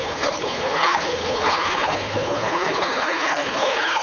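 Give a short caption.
Turbocharged Honda del Sol accelerating hard toward the listener.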